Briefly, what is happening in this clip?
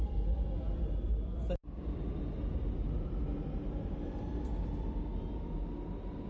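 Lucknow Metro train running, a steady low rumble with a faint motor whine that glides in pitch.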